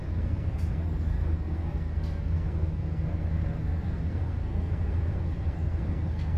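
MAN ND323F double-decker bus running with a steady low drone under an even wash of road noise, with a few brief faint clicks.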